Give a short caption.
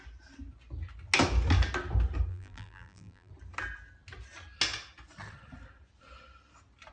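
A long bamboo stick held crosswise in a French Bulldog puppy's mouth knocking and clattering against a wooden door frame again and again as the dog tries to carry it through the doorway.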